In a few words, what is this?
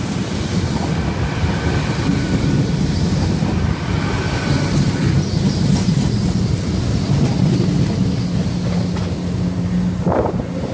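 train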